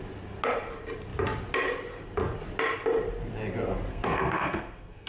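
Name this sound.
frying sausages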